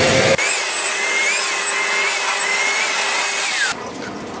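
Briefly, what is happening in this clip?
Dyson Cinetic Big Ball Animal Pro vacuum cleaner running over a shaggy rug, a steady motor whine that wavers slightly in pitch.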